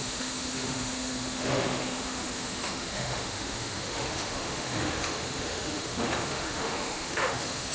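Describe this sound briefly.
Packaging machinery operating: a steady hiss with scattered clicks and knocks.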